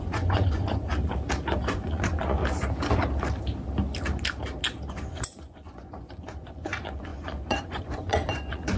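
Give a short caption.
Close-miked eating of ramyeon noodles and kimchi: chewing and mouth sounds, with chopsticks and a wooden spoon clicking against ceramic bowls. A few sharper clinks stand out, over a steady low hum.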